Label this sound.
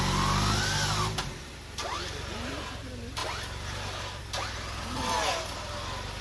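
truck engine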